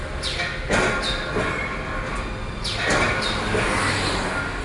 Section, Língyún Rd, Wugu District, New Taipei City - Industrial Zone
The factory mechanical operation of the sound and traffic noise, Binaural recordings